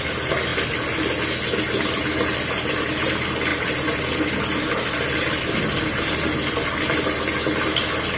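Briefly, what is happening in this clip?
Spring water pouring in a steady stream from a pipe outlet in a concrete wall and falling onto stones below.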